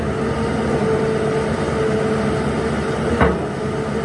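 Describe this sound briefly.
2013 Cat 320E L hydraulic excavator running and being worked, its six-cylinder C6.6 diesel steady while the boom, arm, bucket and thumb move and the upper swings. A whine comes and goes over the engine, and sharp clunks sound several times.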